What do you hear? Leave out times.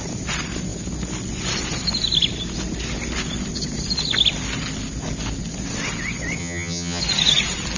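Pasture ambience.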